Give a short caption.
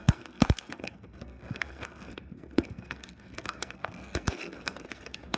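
Plastic blister packaging of a toy diecast car being handled and torn open.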